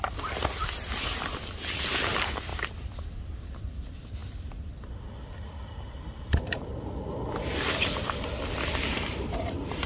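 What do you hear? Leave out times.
Pastrami beef and a rice ball starting to sizzle in a camping pot on a gas stove.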